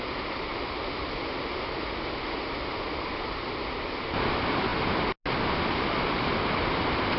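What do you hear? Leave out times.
Steady rushing of a waterfall and river whitewater.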